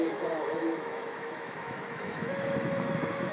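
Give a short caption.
Indistinct voices over a steady background rumble.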